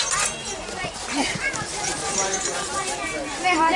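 Steel swords clashing with a metallic ring at the start, followed by the murmur of onlookers' voices.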